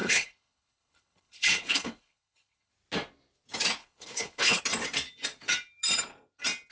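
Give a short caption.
Scrap steel offcuts (square tube and flat bar) clattering and clinking against each other as they are rummaged through in a plastic crate. A dense rattle comes first.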